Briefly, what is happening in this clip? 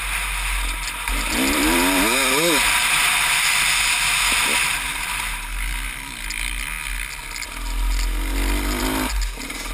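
Dirt bike engine heard from the rider, revving hard and pulling under throttle, its pitch wavering up and down.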